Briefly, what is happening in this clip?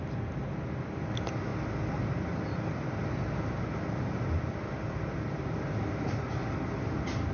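MTR Tsuen Wan Line M-train.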